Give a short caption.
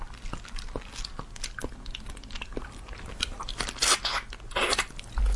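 Shells of small cooked crabs and crayfish cracking and crunching as they are pulled apart by hand, in many short sharp cracks.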